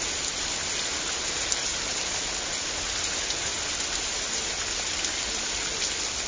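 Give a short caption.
Steady rain falling: an even, continuous hiss with a few faint, sharper drop ticks now and then.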